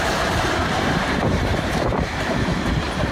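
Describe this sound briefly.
Union Pacific 844, a 4-8-4 steam locomotive, blowing its steam whistle, several notes sounding together, as it reaches a grade crossing: short blasts.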